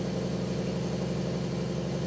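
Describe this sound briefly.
Peterbilt 379 truck's Caterpillar diesel engine running steadily on the road, its low tone holding an even pitch.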